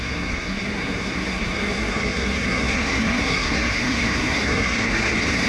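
Snowmobile engine running under way, its pitch and loudness rising slowly as it gathers speed.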